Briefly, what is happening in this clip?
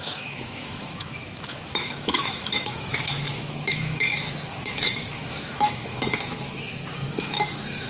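Metal spoon and fork clinking and scraping against a ceramic plate of instant noodles, in many short, irregular clicks.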